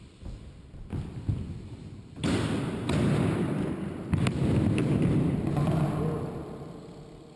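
BMX bike rolling fast over wooden skatepark ramps, heard from a camera riding along: a heavy tyre-and-wind rumble that swells about two seconds in, with a few sharp knocks of wheels hitting the wood, then fades near the end.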